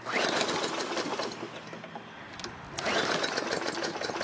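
Two pulls on the recoil starter of a Hyper Tough push mower's four-stroke engine, about three seconds apart. Each pull cranks the engine over briefly with a rising whir, and it comes close to firing but does not start. The engine has just been drained of Drano and refilled with 5W-30 oil, and there is still foam in the crankcase.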